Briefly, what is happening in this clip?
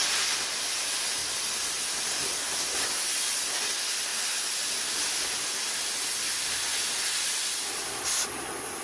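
Oxy-fuel cutting torch cutting steel plate.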